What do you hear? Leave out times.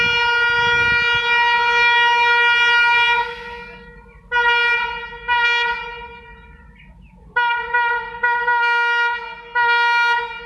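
WDM-3D diesel locomotive's horn sounding sharp and steady on one pitch.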